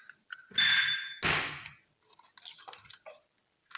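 Eggs cracked on the rim of a stainless steel stand-mixer bowl: a knock with a brief metallic ring about a second in, then a louder crack of shell half a second later, followed by a few faint clicks.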